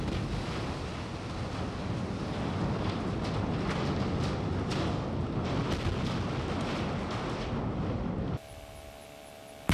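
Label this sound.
explosion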